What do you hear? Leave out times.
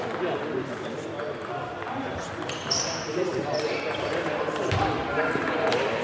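Table tennis ball clicking off the bats and table in quick strokes during a rally in a large hall, over crowd chatter.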